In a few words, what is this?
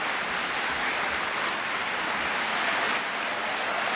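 applause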